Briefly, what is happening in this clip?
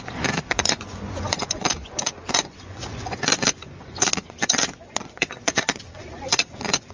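Dozens of sharp, irregular metallic taps, often in quick clusters, as a new metal wheel dust cap is driven into the rear wheel hub through a wooden rod held against it, seating the cap squarely.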